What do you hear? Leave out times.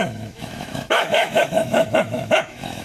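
A dog barking and growling at its reflection in a mirror.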